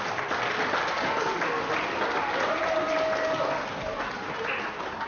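Audience applauding, breaking out suddenly and tailing off slightly near the end, with a voice calling out in the middle of it.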